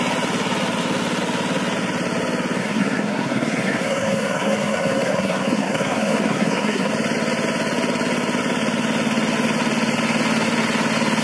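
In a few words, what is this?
power tiller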